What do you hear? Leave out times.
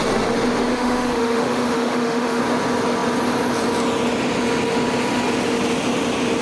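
A John Deere combine harvester runs and drives off as a dense mechanical din with a steady hum and whine.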